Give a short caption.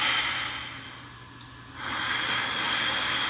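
Slow, deep breaths close on the microphone during a mindful-breathing hold in yoga.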